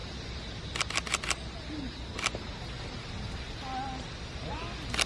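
Camera shutters clicking: a quick burst of four clicks about half a second in, a single click a little later, and two more near the end, over faint, distant voices.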